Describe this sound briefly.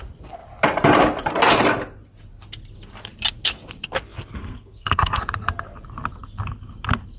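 Scattered metallic clinks and knocks of steel scooter clutch parts and a large open-end wrench being handled.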